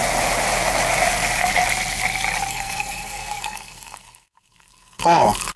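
A dark carbonated soft drink poured into a glass jar, the stream splashing and the foam fizzing, with a faint tone that rises slowly in pitch as the jar fills. It fades away about four seconds in.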